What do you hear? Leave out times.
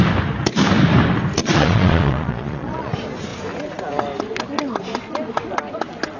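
Japanese matchlock muskets (tanegashima) firing one after another.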